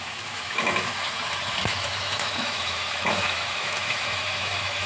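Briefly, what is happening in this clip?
Potato wedges frying in oil and tomato masala in an aluminium pot.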